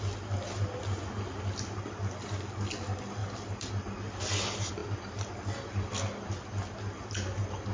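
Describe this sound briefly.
Close-up wet chewing and lip-smacking of a person eating rice and curry by hand.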